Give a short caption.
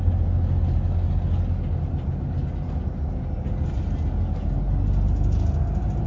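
Scania Irizar Intercentury bus heard from inside the passenger cabin while under way: a steady low engine and road rumble.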